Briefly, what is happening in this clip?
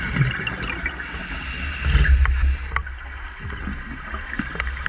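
Scuba diver breathing underwater through a regulator.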